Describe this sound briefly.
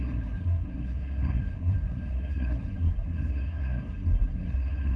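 Honda Civic FD2 race car heard from inside the stripped cabin, running steadily at low speed.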